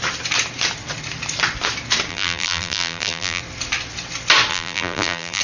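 A deck of tarot cards being shuffled by hand: a run of irregular light card clicks, with one louder snap about four and a half seconds in.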